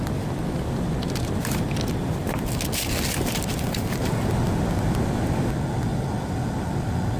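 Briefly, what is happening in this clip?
Steady low outdoor background rumble with a few faint clicks.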